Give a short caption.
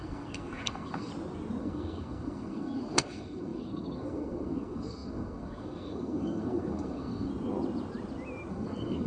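Outdoor ambience: small birds chirping and trilling over a steady low background rumble.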